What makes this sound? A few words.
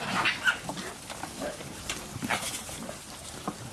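fox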